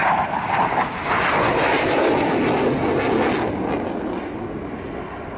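F-16 fighter's single Pratt & Whitney F100 jet engine in afterburner as the jet pulls up into a climb: loud, rushing jet noise with a crackle through the middle. About four seconds in, the hiss turns duller and a little quieter.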